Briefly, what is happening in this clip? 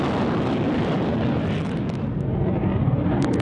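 Jet noise from a Su-30MKM fighter's twin engines during a display flight.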